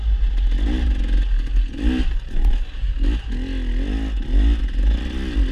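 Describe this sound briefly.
Dirt bike engine revving up and down over and over as it is ridden, over a constant low rumble, with now and then a sharp clatter from the bike over rough ground.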